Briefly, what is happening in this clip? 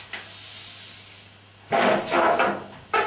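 A large latex balloon being blown up by mouth.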